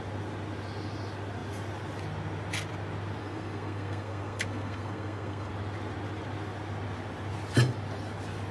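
Steady low machine hum, like a running kitchen fan or hob, with three short clicks; the last, near the end, is the loudest.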